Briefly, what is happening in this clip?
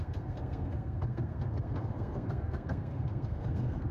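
A 15-inch-gauge miniature railway train running along the track, heard on board: a steady low rumble with frequent clicks and rattles from the wheels and rails.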